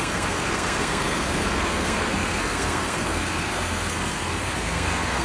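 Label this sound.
sparkler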